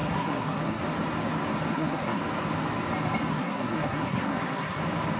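Steady hum of a running fan, with a few faint light clicks.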